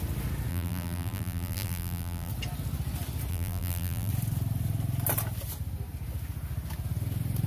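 A motorbike engine running close by: a low, steady putter. A few sharp clicks come about one and a half seconds in and again about four and a half seconds in.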